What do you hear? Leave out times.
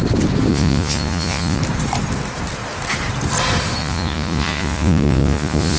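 Low rumbling wind noise on the microphone of a hand-held camera.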